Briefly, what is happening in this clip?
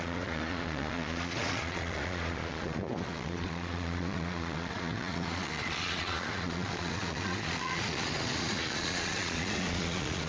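Road traffic on a busy avenue.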